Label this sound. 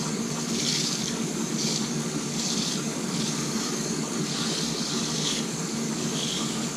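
straight razor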